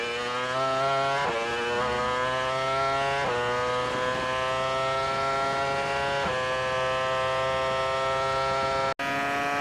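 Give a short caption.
Onboard sound of a 2000 Benetton Formula One car's V10 engine at racing speed: the pitch climbs through the gears with quick stepped upshifts, and several times sweeps down through a run of downshifts under braking before rising again.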